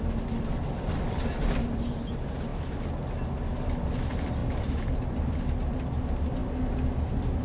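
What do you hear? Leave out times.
Engine and road noise of a truck-based motorhome being driven, a steady low rumble.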